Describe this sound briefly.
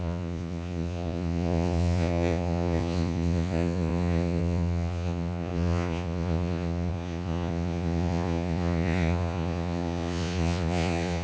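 A pack of dirt bike and ATV engines running and revving together, many overlapping revs rising and falling as the riders pass close by.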